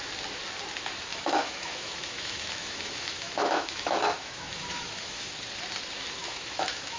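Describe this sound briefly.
Sliced onions frying in hot oil in a nonstick pan: a loud, steady sizzle with a spatula repeatedly scraping and stirring against the pan.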